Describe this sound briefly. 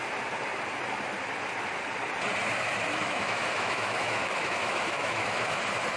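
Small waterfall splashing down over boulders into a rocky pool.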